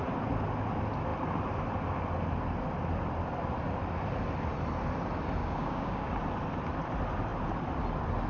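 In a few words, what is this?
background noise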